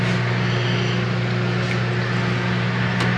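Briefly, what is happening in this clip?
Steady low hum of a running kitchen appliance, with a few faint light taps as apricot halves are set onto a dehydrator's wire mesh rack.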